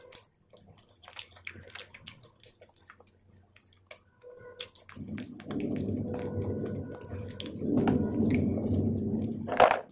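Close-miked chewing and wet mouth sounds of someone eating: scattered small clicks at first, then a denser, steadier stretch, with one louder sharp crackle just before the end.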